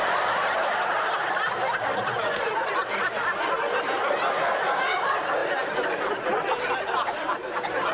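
Sitcom studio audience laughing: one long, sustained laugh from many people.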